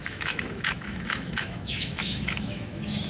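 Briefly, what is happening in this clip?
Plastic 2x2 speed cube being turned fast by hand: quick runs of sharp clicks and clacks as its layers turn, with short pauses between runs.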